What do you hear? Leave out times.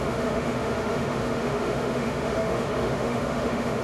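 Light-and-fan combination unit running steadily.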